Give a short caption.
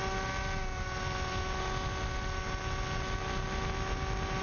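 Electric motor and pusher propeller of an AXN Floater-Jet RC foam plane running steadily in flight, a steady whine heard from a camera on the plane over heavy wind rush.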